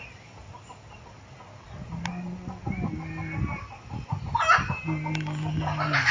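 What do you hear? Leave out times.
Farmyard animals calling in three bouts, with fowl-like clucks and calls.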